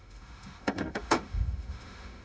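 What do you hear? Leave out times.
Sharp clicks and a low clunk from the bonnet catch and bonnet of a Fiat Ducato van being released and opened.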